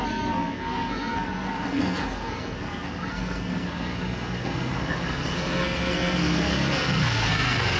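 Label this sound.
background noise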